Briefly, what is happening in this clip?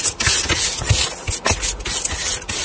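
Glued tea-bag paper being smoothed down over a painted card with a flat tool, giving irregular rubbing and scraping strokes on paper that grow louder as it goes.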